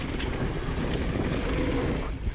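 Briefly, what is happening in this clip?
Wind rushing over an action camera's microphone as a mountain bike rides downhill at speed, with the tyres rolling on dirt and many short rattles and clicks from the bike over bumps.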